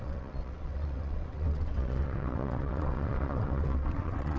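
Steady road and engine rumble of a car driving at highway speed, heard from inside the cabin.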